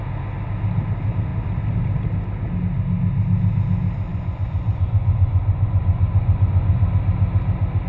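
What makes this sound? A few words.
engine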